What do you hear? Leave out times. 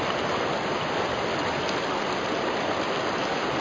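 River water flowing: a steady, even rush of moving water with no breaks or distinct splashes.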